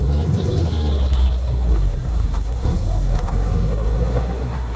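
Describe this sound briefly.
Subaru Impreza WRX's flat-four engine running as the car pulls off the shoulder and drives away.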